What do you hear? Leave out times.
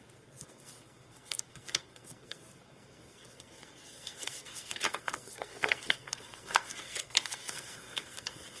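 Sheet of origami paper being folded and creased by hand: crisp rustling and crinkling with many sharp crackles.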